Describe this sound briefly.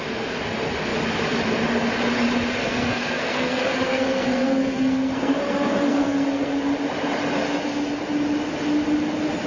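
Train passing, with a whine that slowly rises in pitch over a steady rumble.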